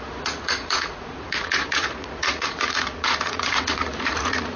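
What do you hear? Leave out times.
Plastic toy knives tapping and clacking against plastic play food and a plastic tray.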